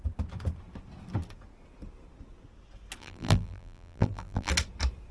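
Overhead locker door in a motorhome being worked by hand: a series of sharp clicks and knocks from its push-button latch and the door itself, loudest near the middle.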